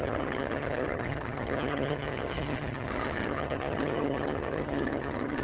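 Steady ride noise from an electric mountain bike on a trail: wind buffeting the microphone over an uneven low rumble from the tyres and bike rattling over the ground.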